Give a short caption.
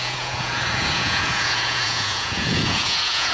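Shay geared steam locomotive working past with a passenger coach.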